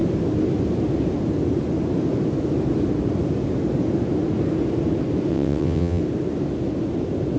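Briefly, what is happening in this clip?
Steady low rush of wind buffeting the microphone, mixed with the surf of waves breaking on the beach.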